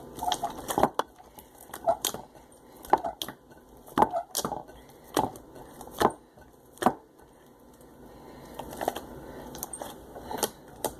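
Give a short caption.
A hand kneading and squishing a large batch of soft, glossy slime in a bowl, making irregular sticky clicks and pops.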